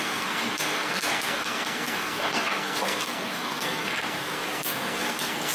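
Small plastic toy-robot parts clicking and clattering as they are snapped together and handled, in scattered light clicks. Near the end a brief whine with several tones comes in and grows louder.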